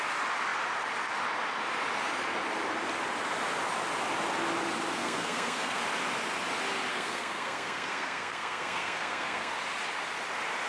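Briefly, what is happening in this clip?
Boeing 737-800 airliner with its CFM56-7B turbofans landing.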